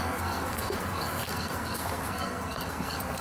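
A small creature chirping over and over, about three short chirps a second, with a few soft knocks.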